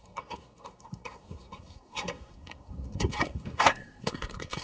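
Rear brake caliper mounting bracket and its worn pads being worked loose and pulled off the disc by hand: a run of light metal clicks, turning into louder, quicker clanks and rattles in the last few seconds.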